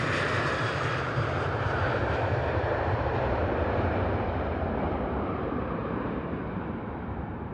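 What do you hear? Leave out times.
Boeing 737-800's CFM56-7B turbofan engines at takeoff thrust.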